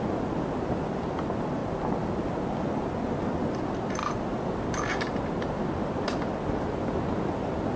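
Steady low hiss of outdoor background noise, with a few faint short clicks scattered through it.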